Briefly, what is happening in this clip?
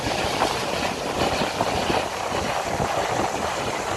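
Wind rushing and buffeting on the microphone over the steady running of a motorcycle on the move.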